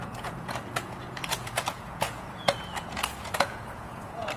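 Toy foam-dart blasters clicking and clacking as they are primed and fired: a dozen or so sharp, irregular plastic clicks.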